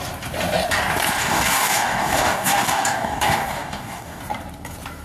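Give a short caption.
White-tailed buck scrambling in a panel hog trap, its hooves knocking and scuffling on the ground and against the panels.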